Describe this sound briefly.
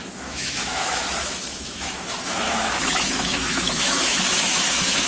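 Water running from a salon shampoo-bowl hand sprayer over a client's hair into the bowl.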